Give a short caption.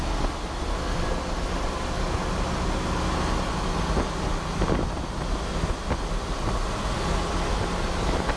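Race car engine pulling hard on track, heard from inside the car with wind noise and frequent knocks and rattles.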